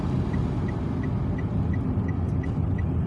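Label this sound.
car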